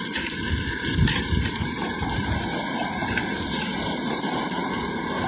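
Walking on concrete with a handheld phone: footsteps and rubbing on the microphone, with irregular low thumps and small crackles, over a steady outdoor background noise.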